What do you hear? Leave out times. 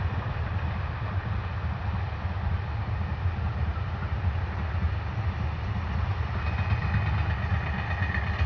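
Block freight train of bulk hopper wagons rolling past: a steady loud rumble and rail noise.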